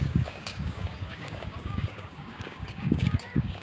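Footsteps of a person walking on a paved path, heard as irregular low thuds close to the microphone, a few per second.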